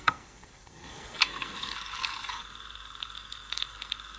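A few light clinks as the glass beaker is settled on the stirrer. Then a homemade magnetic stirrer runs from about a second in, giving a faint steady whine as the stir bar spins the water into a vortex.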